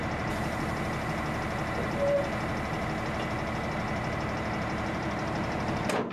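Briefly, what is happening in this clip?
1991 Ford L8000 dump truck's 7.8-litre inline-six diesel running steadily.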